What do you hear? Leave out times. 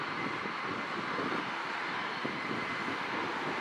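Road traffic passing close by on a busy highway: a steady wash of tyre and engine noise that swells and fades as cars go past, with jet aircraft noise from the airport underneath.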